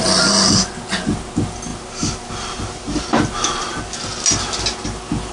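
Hot-pot eating sounds: a slurp near the start, then chewing and metal chopsticks clicking against a bowl and the pot.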